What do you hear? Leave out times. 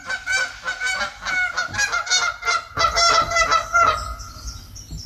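Canada geese honking in rapid, repeated calls.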